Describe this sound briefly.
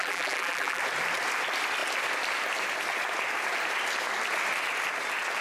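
Concert audience applauding, a steady, continuous clapping.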